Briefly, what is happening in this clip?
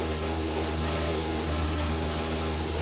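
Single-engine high-wing light aircraft's piston engine and propeller droning steadily in flight, heard inside the cabin with a hiss of rushing air.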